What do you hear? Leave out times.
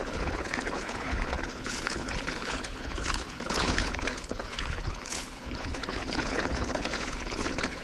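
Mountain bike ridden at speed on a dirt and gravel trail: steady tyre rumble and rushing wind noise, with clattering rattles from the bike as it runs over bumps.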